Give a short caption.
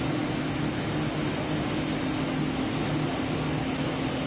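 Chocolate-production machinery running steadily on a test run: an even mechanical noise with a constant low hum and a faint high whine.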